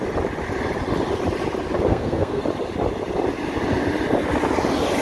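Wind buffeting the microphone of a moving electric motorcycle in city traffic, a steady fluttering rush. Near the end a large truck passes close alongside, adding a rising hiss.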